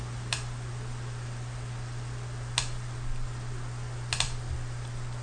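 Four isolated sharp clicks from a computer's keyboard and mouse, a second or two apart, over a steady low hum.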